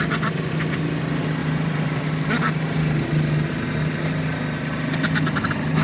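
Ducks quacking in four short bouts over the steady running of a Kubota B2650 tractor's diesel engine.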